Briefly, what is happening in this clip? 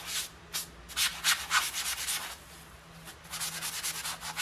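Small damp pad scrubbed rapidly back and forth over textured silk wallpaper, a dry scratchy rubbing in several bouts broken by short pauses.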